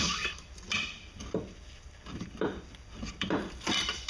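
Sharp metal knocks and taps, about seven irregularly spaced, as a tool works at the ring holding the U-joint bellows onto a Mercruiser Bravo bell housing to break it loose; the last few ring briefly.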